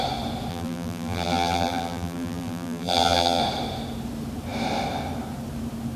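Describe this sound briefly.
A woman breathing slowly and audibly, in and out, while holding a yoga stretch.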